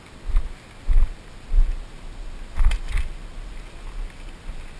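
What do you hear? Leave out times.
Mountain bike riding over a bumpy dirt forest trail: a low rumble with irregular knocks and rattles from the bike as it hits bumps.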